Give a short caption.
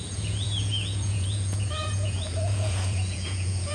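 Birds calling in the background.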